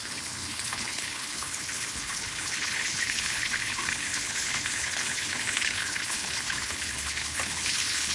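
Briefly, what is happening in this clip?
Marinated striped bass fillets sizzling in hot oil in a nonstick frying pan, a steady crackling hiss.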